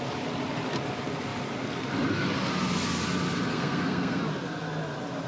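Jet ski engine running at low speed over water and wind noise. It revs up about two seconds in, then eases back a couple of seconds later.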